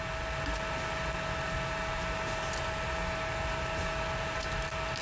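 Steady hum with a constant whining tone, from a machine or appliance running. A few faint, sharp clicks over it, from plastic pins being squeezed into a 3D-printed part with cloth-padded pliers.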